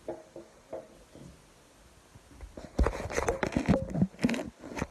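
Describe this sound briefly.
Handling noise on the phone's microphone.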